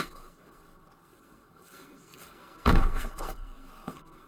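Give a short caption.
Trading cards being handled at a desk.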